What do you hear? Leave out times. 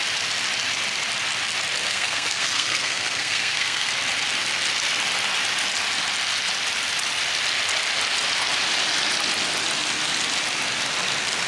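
Model freight train rolling along the layout track.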